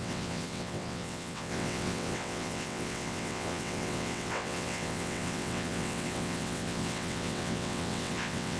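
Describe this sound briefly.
Crushed glass cullet rattling through a glass cleaning machine, a dense hiss like rain.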